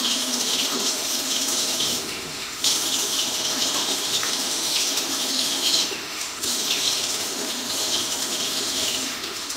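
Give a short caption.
Bathroom tap running as cleansing milk is rinsed off a face with water.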